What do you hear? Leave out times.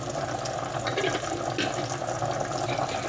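Pasta and chicken with a little added water cooking in a pan on the stove, a steady simmering hiss, with a few light knocks against the pan.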